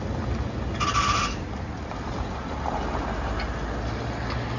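1980 Chevrolet C30 dump truck's engine running at low speed as the truck creeps forward a short way, with a brief hissing squeal about a second in.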